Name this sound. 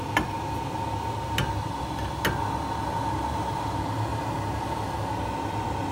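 enamel mug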